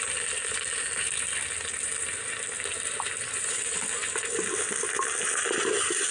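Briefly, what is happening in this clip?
Steamed spinach frying in a pressure-cooker pot.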